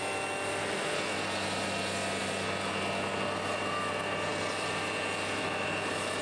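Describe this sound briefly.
Hydrovac excavator truck running at a steady pitch and level: its vacuum system and engine drone with several held tones while the suction hose pulls loosened soil and water out of the excavation.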